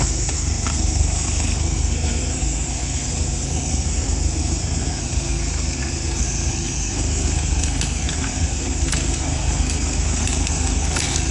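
Outdoor ambience by the water: a steady low rumble under a thin, continuous high insect drone, with a few sharp clicks from about seven and a half seconds in.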